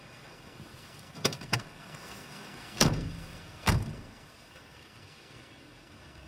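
Car door latches clicking open, then two car doors slammed shut about a second apart over a steady background hiss.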